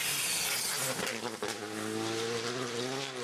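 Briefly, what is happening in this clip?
Rally cars passing at speed one after another, engines revving high and dropping with each gearshift.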